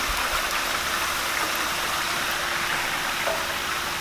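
Corn fritters sizzling in hot oil in a frying pan: a steady hiss, with a single knock right at the start.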